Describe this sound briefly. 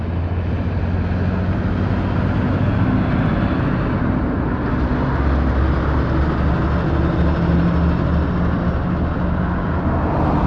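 Kenworth semi trucks and other heavy diesel traffic passing on a highway: a steady low engine drone with tyre noise, several vehicles going by one after another.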